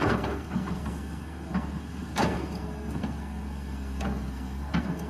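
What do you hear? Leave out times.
Kobelco SK200 hydraulic excavator's diesel engine running steadily under work, with several sharp knocks and clanks from the digging.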